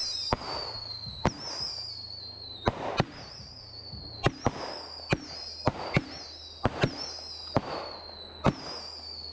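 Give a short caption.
Fireworks firing one after another.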